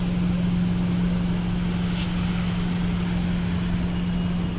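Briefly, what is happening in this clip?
A steady low machine hum over constant background noise, unchanging throughout, with a few faint clicks on top.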